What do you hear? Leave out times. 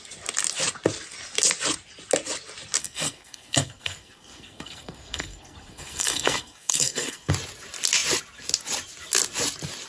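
Thick cream-coloured slime being folded, stretched and pressed by hand, giving irregular clusters of sharp sticky pops and crackles.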